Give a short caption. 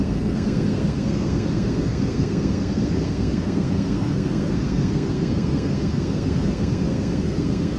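Renfe class 447 electric multiple unit standing at the platform, its on-board equipment running with a steady, even low rushing hum.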